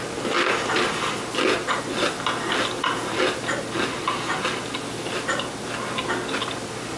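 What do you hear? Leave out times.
Crunchy chewing of toast.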